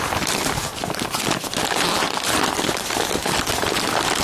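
Plastic mailing package being handled and pulled open, a dense run of crinkling and crackling that starts abruptly.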